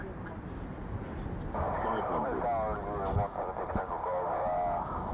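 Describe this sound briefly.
Air-traffic-control radio audio.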